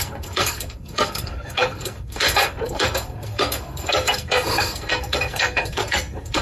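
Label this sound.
spring compressor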